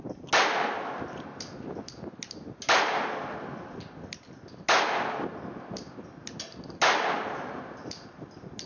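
Glock 27 subcompact .40 S&W pistol fired four times, about two seconds apart, each shot sharp and loud with a long echoing decay. Fainter clicks fall between the shots.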